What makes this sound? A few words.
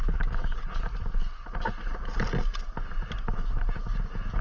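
footsteps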